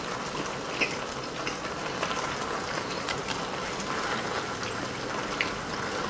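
Rain coming down, together with a tinned ration entrée heating over a solid-fuel tablet stove: a faint steady hiss with a few scattered light ticks.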